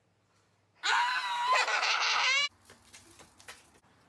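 A girl's loud, high-pitched shriek, starting about a second in and held for nearly two seconds, followed by a few faint knocks.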